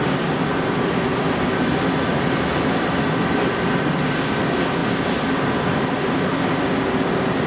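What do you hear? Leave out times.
Multi-tasking CNC lathe running, with a steady coolant hiss and several machine tones.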